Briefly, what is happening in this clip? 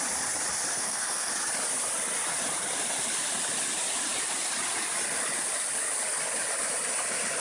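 The Millomeris waterfall.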